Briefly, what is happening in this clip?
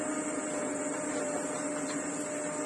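JCB 3DX backhoe loader's diesel engine running steadily under load while its rear bucket digs soil.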